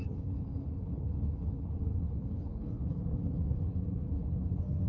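Steady low rumble of engine and tyre noise inside a car's cabin while it drives along a highway.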